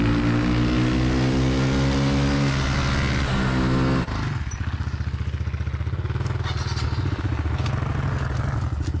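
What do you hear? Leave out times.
Honda CRF110 pit bike's small air-cooled four-stroke single-cylinder engine revving up and down while being ridden, its pitch climbing and falling.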